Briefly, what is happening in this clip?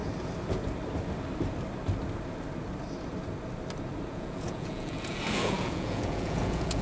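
Car driving on a paved road, heard from inside the cabin: steady engine and tyre noise with a low hum.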